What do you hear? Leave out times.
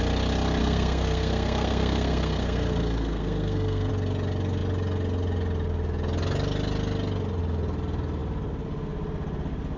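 Outrigger bangka's inboard engine running steadily under way.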